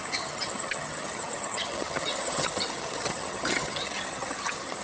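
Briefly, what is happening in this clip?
Insects chirring in the scrub, a thin, high-pitched pulsing drone that changes abruptly several times, with a few faint clicks.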